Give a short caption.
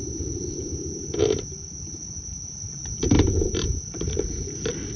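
A steady high-pitched insect drone.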